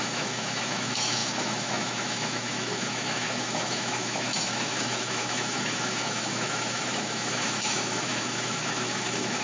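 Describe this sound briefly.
Coin-counting kiosk running as it counts a load of coins: a steady whir that starts at the outset, with four sharp clicks scattered through it.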